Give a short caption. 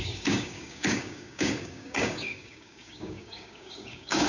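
Hammering.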